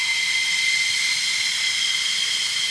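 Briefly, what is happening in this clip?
F-15's twin Pratt & Whitney F100 turbofan engines whining at taxi power, a high steady whine over a rushing hiss.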